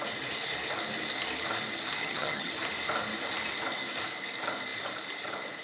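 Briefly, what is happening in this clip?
Continuous mechanical clicking and rattling, with irregular sharp clicks over a steady hiss and a faint high whine.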